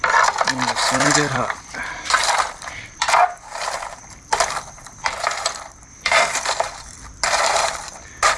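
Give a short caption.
Charcoal being stirred and spread with a metal poker in a metal grill firebox: irregular clinks, knocks and scrapes of coals against each other and the tray.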